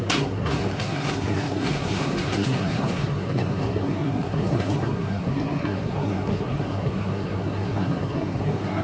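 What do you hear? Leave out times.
Indesit IDC8T3 condenser tumble dryer running mid-cycle: a steady hum from the motor and turning drum.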